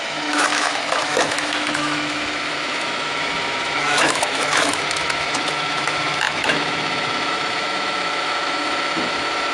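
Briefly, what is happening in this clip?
Engine-driven homemade firewood processor running steadily, with clusters of sharp cracks and snaps from wood being split.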